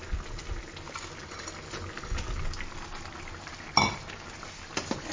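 Fried bottle-gourd koftas pushed from a steel bowl into a pan of simmering yogurt gravy: soft thuds as they drop in, small spoon and utensil clicks, and one sharp metallic clink of steel on the pan about three and a half seconds in, over faint bubbling of the gravy.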